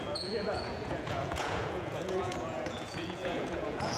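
Athletic shoes squeaking and feet thudding on a sports hall's wooden floor as players run and cut, with a few short high squeaks. Voices carry across the hall.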